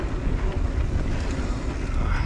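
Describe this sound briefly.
Mondraker Crafty Carbon R electric mountain bike ridden along a dirt trail: a steady rumble of wind on the microphone and tyres rolling, with scattered clicks and clatters from the bike over bumps.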